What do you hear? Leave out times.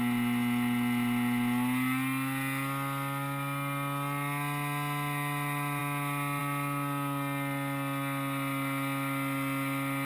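DLE 30 single-cylinder two-stroke gasoline engine of an RC de Havilland Beaver floatplane running steadily in flight, heard from onboard the plane.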